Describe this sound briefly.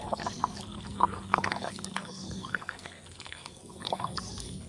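Kayak paddle dipping into calm water, with small splashes and water trickling off the blades at irregular intervals. Brief bird chirps come through now and then.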